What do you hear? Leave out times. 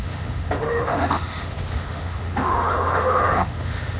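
Backyard hens calling.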